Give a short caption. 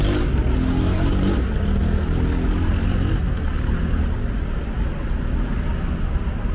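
Steady low rumble of road traffic passing along a town street.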